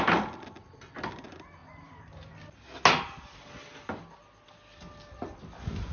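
A series of sharp knocks and clanks from tools and parts being handled during repair work, six in all, the loudest right at the start and another about three seconds in.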